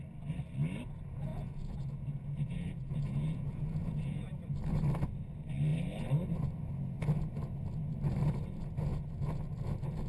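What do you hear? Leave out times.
Rally car engine heard from inside the cabin, driven hard on a snowy stage: the revs rise and fall repeatedly with gear changes, with a few sharp knocks along the way.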